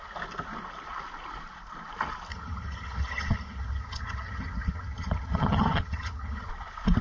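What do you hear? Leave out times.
Sea water slapping and sloshing against a small outrigger canoe, with several sharp splashes and knocks.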